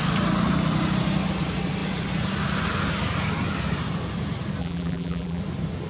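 Steady outdoor background rumble and hiss: a low hum under an even wash of noise, easing slightly toward the end.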